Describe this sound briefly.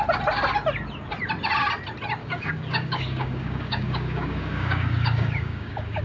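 Serama bantam chickens clucking throughout.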